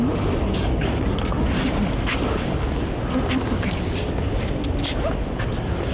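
Outdoor ambience: the low murmur of distant visitors' voices over a steady low rumble of wind on the microphone, with scattered faint clicks.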